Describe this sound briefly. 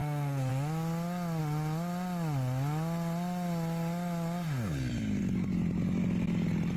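Husqvarna 365 two-stroke chainsaw running at high revs while cutting a tree trunk, its pitch dropping and recovering over and over as the chain loads in the cut.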